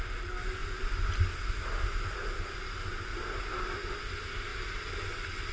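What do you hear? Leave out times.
Car-wash pressure-washer lance spraying water over a car: a steady hiss of the jet, with irregular low thuds as water and handling knock near the camera.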